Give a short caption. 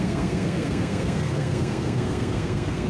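Steady street traffic noise from passing vehicles.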